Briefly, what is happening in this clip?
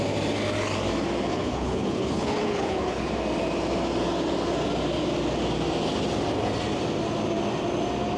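Street traffic with a large vehicle passing close by.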